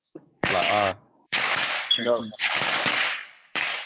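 A voice coming over the video call, loud and heavily distorted, in four sudden bursts with sharp starts.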